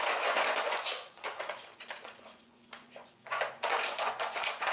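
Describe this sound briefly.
Hard plastic dog puzzle feeder clattering and scraping on a tile floor as a puppy paws and noses at its sliding chambers.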